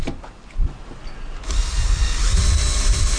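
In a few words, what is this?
cordless drill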